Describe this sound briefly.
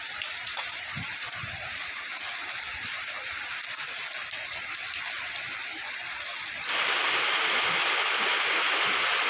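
Heavy rain pattering on pooled water over concrete.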